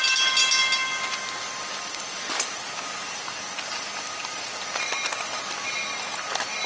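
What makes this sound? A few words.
crossing bell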